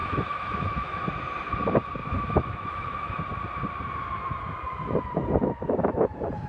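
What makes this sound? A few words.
jet aircraft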